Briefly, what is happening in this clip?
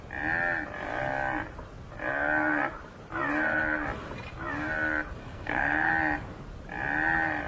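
Tamaraw (Mindoro dwarf buffalo) calling over and over.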